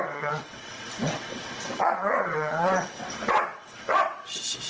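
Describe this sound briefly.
A German Shepherd and a golden retriever puppy growling in rough play: long wavering growl-grumbles in three stretches.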